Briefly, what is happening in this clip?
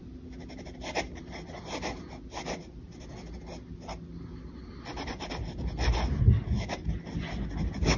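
Sailor 1911 Professional Slim fountain pen nib scratching across lined paper, writing in short strokes with brief pauses.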